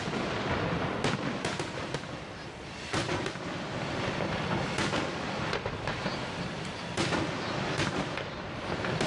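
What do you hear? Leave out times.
Aerial fireworks shells bursting.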